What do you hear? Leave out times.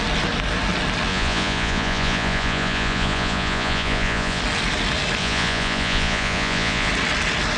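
Meat and vegetables sizzling on a hot stone-coated griddle pan over a portable gas burner as they are stir-fried in doubanjiang sauce.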